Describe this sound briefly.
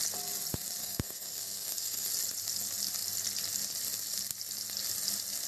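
Chopped onions sizzling in hot mustard oil in a steel kadai: a steady, dense frying hiss.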